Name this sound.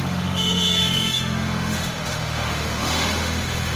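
tractor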